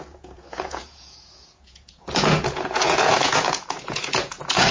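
Stiff clear plastic packaging crackling and crinkling as the box is worked open, with a few faint clicks at first, a longer crackling spell past the halfway point and one sharp snap near the end.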